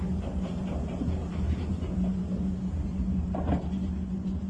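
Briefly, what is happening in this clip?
Log flume lift hill conveyor carrying the boat up the incline: a steady mechanical hum with a fast, even rattle of the belt and rollers.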